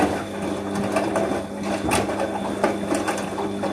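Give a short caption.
Bosch front-loading washing machine's drum motor turning the drum through a load of wet laundry in water, a steady hum with a slightly wavering pitch and scattered clicks.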